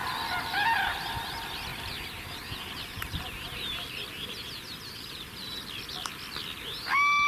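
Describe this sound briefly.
Wild birds calling.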